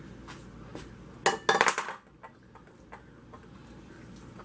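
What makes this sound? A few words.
kitchenware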